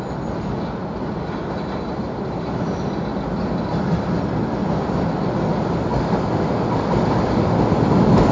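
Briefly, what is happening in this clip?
DPL1 diesel multiple unit crossing a steel truss railway bridge.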